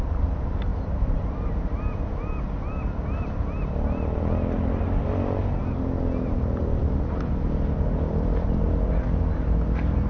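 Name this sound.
waterfowl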